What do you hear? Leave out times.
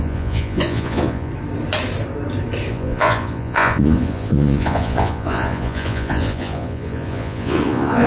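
Metal chopsticks clinking and scraping against stainless steel bowls as cold noodles are mixed, with scattered sharp clicks.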